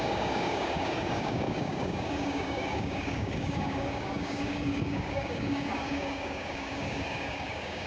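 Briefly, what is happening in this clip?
Wagons of a Freightliner intermodal container train rolling steadily past on the rails.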